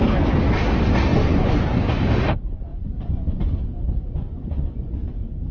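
Passenger train coaches rolling along a station platform, heard from the open door: a loud rush of wheels and air with clicks over the rail joints. About two seconds in it drops suddenly to a quieter low rumble with occasional clicks as the train runs in slowly.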